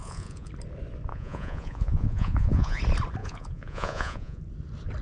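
Shallow water splashing and sloshing around a wading angler as a hooked fish is played, with wind rumbling on the microphone, heaviest about two to three seconds in.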